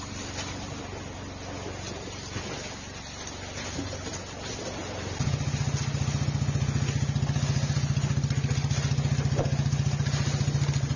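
Boat engine running steadily with a low hum; about five seconds in, a louder, higher engine note with a fast, even chugging pulse suddenly takes over and holds steady.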